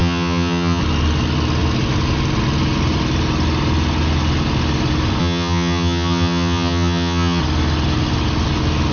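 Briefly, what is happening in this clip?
P-51D Mustang's Packard Merlin V-12 engine running steadily in flight, heard from inside the cockpit, with an even rush of airflow over the canopy.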